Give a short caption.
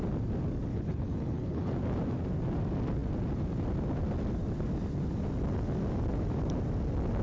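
Strong wind buffeting a phone's microphone with a loud, steady low rumble, over the wash of surf breaking on the beach.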